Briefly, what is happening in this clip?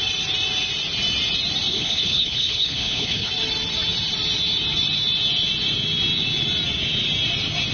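Steady, dense drone of a large mass of motorcycles riding past together, many engines running at once, with no single one standing out.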